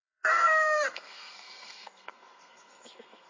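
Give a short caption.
Rooster crowing.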